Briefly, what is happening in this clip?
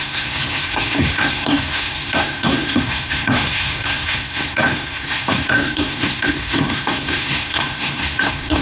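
Squash and black fungus mushrooms sizzling in a hot pan while a wooden spatula stirs them, with frequent short knocks and scrapes of the spatula against the pan.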